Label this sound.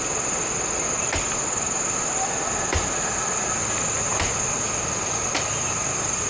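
insects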